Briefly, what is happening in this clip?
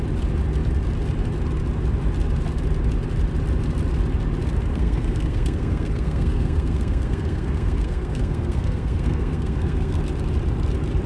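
Steady low rumble of a car driving at motorway speed, heard inside the cabin: engine and tyres on wet asphalt.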